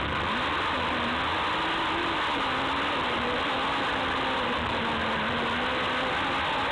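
Onboard sound of a vehicle's engine running as it drives, its pitch rising and falling gently, under a loud steady hiss of wind and road noise.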